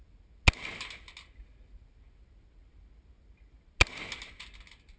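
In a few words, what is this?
rifle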